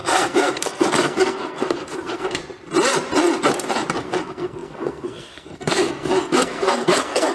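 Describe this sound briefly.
Hand bow saw cutting through whitetail deer rib bones in rapid back-and-forth strokes.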